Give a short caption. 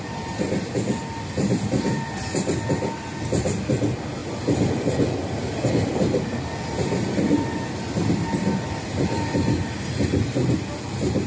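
Container freight train wagons rolling past close by, their wheels clattering over the rail joints in a continuous, uneven run of clicks and knocks.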